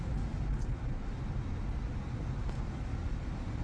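Steady low rumble of a car driving along a street, heard from inside the car.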